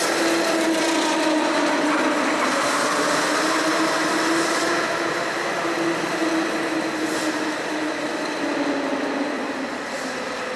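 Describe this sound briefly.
Go-kart engines running loudly as karts lap the track.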